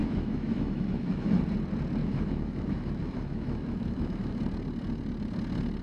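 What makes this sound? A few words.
aircraft engine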